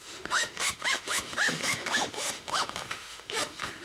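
A zipper being pulled back and forth in a quick run of short zips, about three a second.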